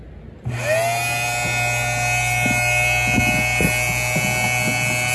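Small electric fuel pump switched on about half a second in: its motor spins up briefly in pitch and then runs at a steady whir, with a few light clicks partway through.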